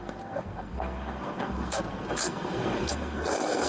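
Close-miked eating sounds of spicy jjamppong ramyeon: a few wet mouth clicks while chewing, then a loud slurp near the end as she sips from the plate.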